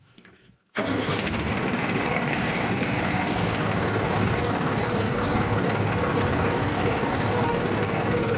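New Holland 3600-2 tractor's three-cylinder diesel engine, which comes on abruptly about a second in and then runs loudly and steadily. Its silencer has been changed, which the owner says makes it louder.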